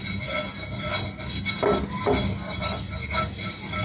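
A cut potato on a fork rubbed around an oiled nonstick frying pan to spread the oil: faint repeated scraping strokes, with two light knocks about two seconds in.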